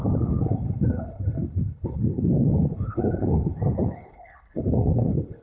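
Rumbling, crackling noise on a phone's microphone from handling or wind buffeting, coming in loud, irregular bursts with short gaps, with faint voices behind it.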